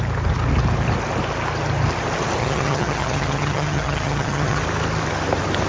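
A 4x4 driving through floodwater on a dirt track: water steadily splashing and rushing off the front tyre, with the engine running underneath.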